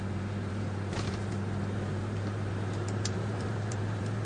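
Mercedes-Benz 300D 2.5's five-cylinder diesel engine running smoothly at highway speed, heard from inside the cabin as a steady low drone under road and wind noise.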